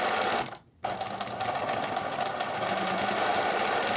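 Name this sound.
sewing machine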